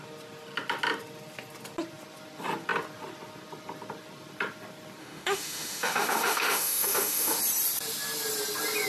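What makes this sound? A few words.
mallet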